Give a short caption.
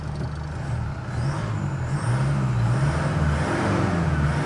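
High-mileage Toyota Hilux 3.0 four-cylinder turbo diesel idling.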